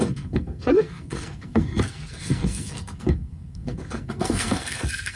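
Light knocks, clicks and rustling as the parts of a toy house are handled during assembly, with a short voice sound about half a second in.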